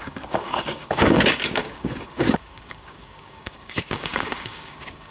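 Packaging being handled, a clear plastic box insert and a paper instruction leaflet crinkling and rustling in irregular bursts. The loudest burst comes about one and a half seconds in.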